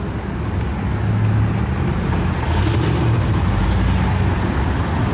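A motor vehicle passing on the street over low city traffic rumble. It grows louder to its loudest about two and a half seconds in, then fades.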